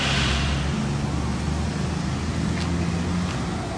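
A vehicle engine idling, a low steady hum, with a brief hiss in the first half-second.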